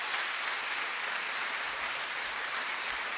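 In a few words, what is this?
audience applause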